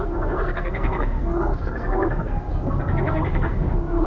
Poznan, Strzeszyn Grecki neighborhood, Homera Street - frogs and soccer match
forgs in artificial pond near a school. kids having a break between classes. some construction nearby. (sony d50)
Poznań, Poland, April 2018